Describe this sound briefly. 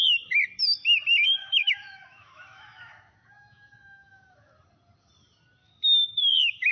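Oriental magpie-robin singing.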